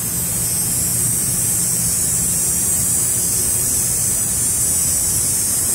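Steady high-pitched chorus of insects outdoors, an even hiss with no separate calls, over a faint low hum.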